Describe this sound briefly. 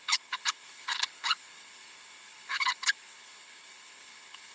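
Sped-up audio.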